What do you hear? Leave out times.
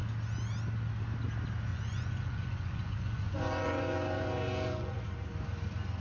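Union Pacific diesel freight locomotive sounding its air horn for a grade crossing: four blasts.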